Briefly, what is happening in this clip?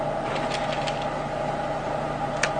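Light clicks and taps of wooden model-kit parts being pressed together by hand, with a short scuffing rustle late on, over a steady background hum.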